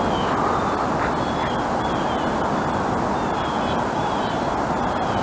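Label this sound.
outdoor ambience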